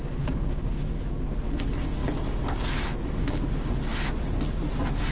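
Plastic deco mesh rustling in soft, scattered swishes as it is scrunched and tucked into a wooden wreath frame.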